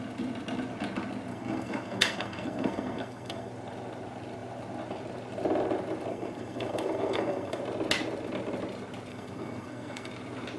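OO gauge model diesel shunter's motor whirring as it pushes a rake of tank wagons, with wheels clattering over the rail joints and points. Two sharp clicks, one about one and a half seconds in and one about seven and a half seconds in, and a louder stretch of rattling in between.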